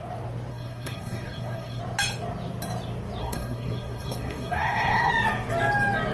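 A rooster crowing once, a long held call with a short break, about four and a half seconds in, over a steady low hum. A single sharp click sounds a little over one and a half seconds in.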